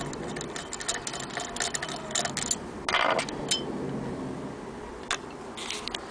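Small metallic clicks and ticks as a screwdriver and the wooden crank handle are worked loose on the cast-iron handwheel of a Willcox & Gibbs hand-crank sewing machine, with a louder clatter about two and a half seconds in and a few scattered clicks after.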